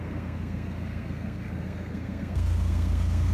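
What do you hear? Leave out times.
Narrowboat's diesel engine running steadily, a deep, even hum.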